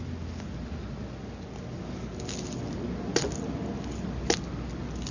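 A Daikoku lucky mallet covered in metal coins jingling as it is brought down on a wallet lying on a cushion, a few strikes about a second apart, starting about two seconds in.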